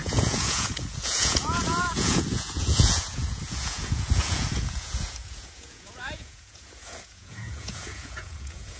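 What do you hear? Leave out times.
Long-handled shovels chopping and scraping into dry, packed earth to dig out a field-rat burrow.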